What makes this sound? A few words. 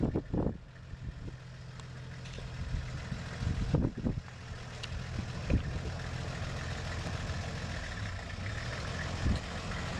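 SUV engine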